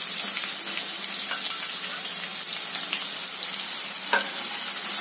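Chopped onions sizzling as they start to fry in hot oil with mustard seeds, curry leaves and green chillies in a nonstick kadhai: a steady frying hiss with scattered small crackles, and one sharper tick a little past four seconds in.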